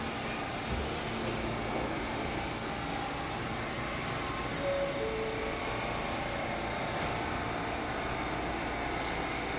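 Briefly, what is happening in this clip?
R179 subway train in an underground station: a steady rumble.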